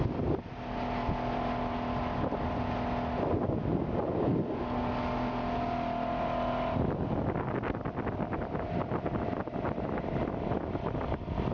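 Outboard motor of a small runabout boat running at speed, with wind and water rushing past. Its steady tone is clear for the first half, then is mostly buried under the rushing noise.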